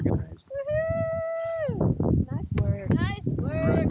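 A person's long held cheering call, about a second long, steady in pitch and then falling away at the end, followed by short shouts.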